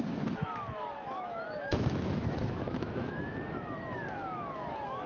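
Several sirens wailing, their rising and falling tones overlapping, starting about half a second in after a moment of crowd noise. About one and a half seconds in, a single sharp bang cuts through, typical of a stun grenade going off.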